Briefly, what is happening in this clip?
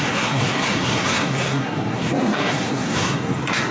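Sheet-steel wood-stove body being handled and worked on a steel welding table: scattered knocks and clanks.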